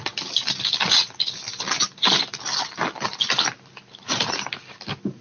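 Rummaging through plastic bags of jewelry: faint, irregular rustles and small clicks.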